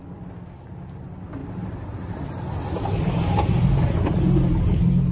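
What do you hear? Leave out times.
Nissan GQ Patrol 4WD engine running as the vehicle drives slowly over a ground-level microphone on a dirt track.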